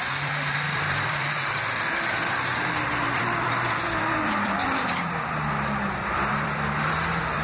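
Steady street traffic noise, with vehicle engines running and their low hum drifting slowly in pitch.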